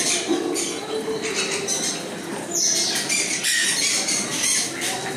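Aviary birds squawking and calling in short, scattered bursts, the loudest about two and a half to three and a half seconds in, with a brief falling high call among them.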